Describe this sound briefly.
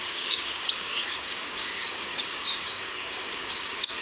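Grey-headed canary-flycatcher singing.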